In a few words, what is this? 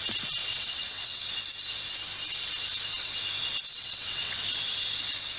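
insects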